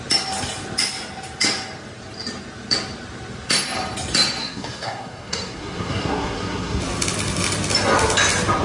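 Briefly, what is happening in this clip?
Steel being struck with a hammer: about a dozen sharp, ringing metal clanks at irregular intervals.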